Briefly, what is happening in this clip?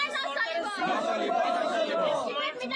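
A crowd of protesters shouting slogans together, many voices at once with long drawn-out shouted notes.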